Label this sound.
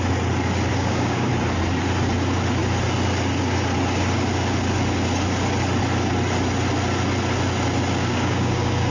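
excavator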